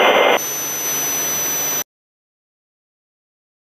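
Helicopter cabin noise: about half a second of loud hiss on the crew intercom, then steadier, quieter engine and rotor noise with a steady high whine, cut off abruptly to silence about two seconds in.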